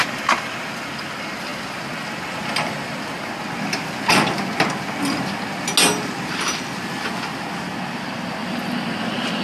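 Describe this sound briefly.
2004 Dodge Stratus SE sedan running and creeping forward at low speed, a steady low noise.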